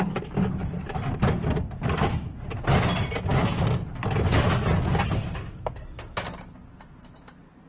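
A scrapped microwave oven being shoved into a vehicle's cargo area packed with other scrap, scraping and clunking against the load for about five seconds, then a couple of lighter knocks.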